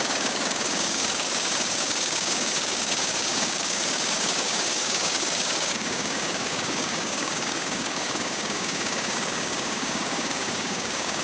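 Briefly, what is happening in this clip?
MV-22 Osprey tiltrotors running with rotors turning: a loud, steady rush of rotor and turboshaft engine noise with a thin high whine. The level jumps up or down abruptly a few times.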